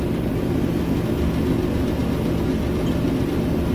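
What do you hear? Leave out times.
Steady low background rumble and hum, even throughout with no distinct events.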